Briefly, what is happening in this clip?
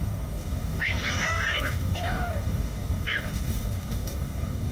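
Tabby cat crying out while wrestling with another cat.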